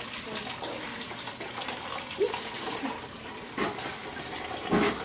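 Hydrogen peroxide pouring in a steady stream from a glass measuring cup into an empty plastic bottle. A short knock sounds near the end.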